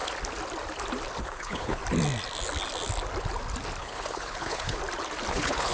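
Fast, shallow river water rushing and splashing steadily, with a brief higher hiss about two seconds in.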